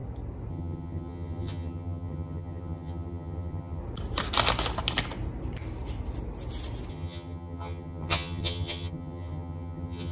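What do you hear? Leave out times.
A small plastic spoon clicking and scraping against a ceramic dish as candy powder is stirred with water into a dough.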